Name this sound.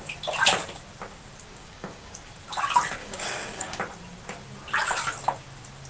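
water splashing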